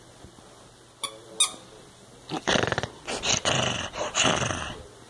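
Small long-haired dog growling in play over a plush toy, in three rough runs over about two and a half seconds, after two brief high squeaks about a second in.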